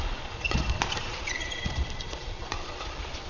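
Badminton doubles rally: rackets striking the shuttlecock in sharp cracks, a quick cluster about half a second in and another hit near the end, with a short shoe squeak on the court floor in between, over a steady low hum.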